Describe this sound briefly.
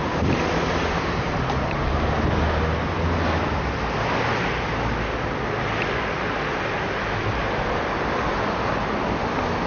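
Steady rush of wind on the microphone of a camera carried on a moving bicycle, with car traffic running underneath.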